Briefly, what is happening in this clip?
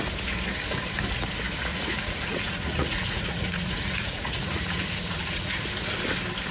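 People slurping and chewing stir-fried rice noodles, with scattered small clicks throughout.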